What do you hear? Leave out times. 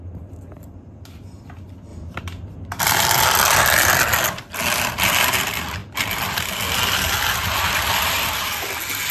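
Toy train running on plastic track: its geared motor whirring and its wheels rattling as it pulls a rake of coaches.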